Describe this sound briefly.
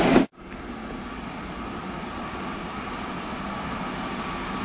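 Passenger carriages rolling past along a station platform.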